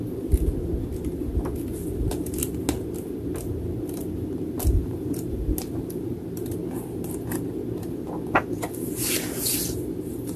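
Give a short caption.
Paper pages of old magazines and programs being turned and flipped.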